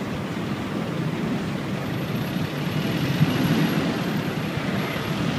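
Steady noise of road traffic, vehicles passing out of sight, growing louder in the second half.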